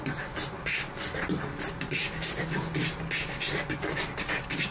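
Human beatboxing into the webcam microphone: a steady beat of short sharp hissing snare and hi-hat strokes over low mouth-made thumps, about two a second.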